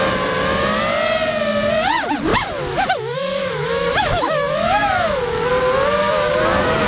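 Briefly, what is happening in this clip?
Five-inch FPV racing quadcopter's brushless motors (Lumenier 2206 2300KV on 4S with tri-blade props) whining as heard from the onboard camera, the pitch rising and falling constantly with throttle through flips and turns, over a rush of prop wash.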